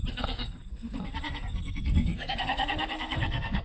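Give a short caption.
A flock of goats bleating, many wavering calls following and overlapping one another, over a steady low rumble.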